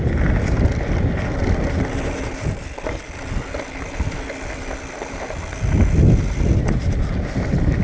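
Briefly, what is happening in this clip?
2019 Marin Bobcat Trail 5 hardtail mountain bike rolling over dirt singletrack: steady tyre rumble with wind buffeting the microphone.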